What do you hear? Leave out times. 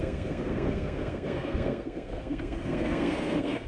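Snowboard sliding over packed snow on a piste, a rushing scrape that swells and fades, with wind buffeting the microphone.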